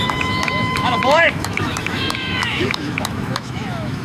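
Outdoor shouting and calling from many voices, several of them high-pitched children's voices, with a few held calls in the first second and a scatter of short clicks.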